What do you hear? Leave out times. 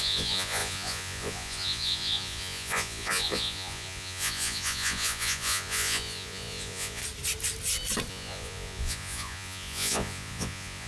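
Cleaver chopping and scraping through raw chicken onto a wooden chopping board.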